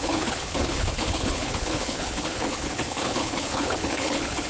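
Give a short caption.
Steady rain falling in a night thunderstorm.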